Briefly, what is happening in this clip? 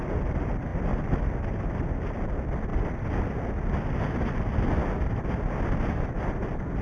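Steady wind rush and buffeting on a bike-mounted camera's microphone while riding a mountain bike along a tarmac road.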